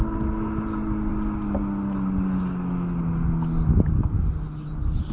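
A motorboat engine droning steadily, its pitch slowly falling, with small birds chirping again and again above it. A light knock about four seconds in.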